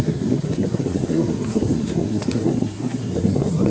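Wind rumbling and buffeting on the microphone, with a few faint clicks about halfway through.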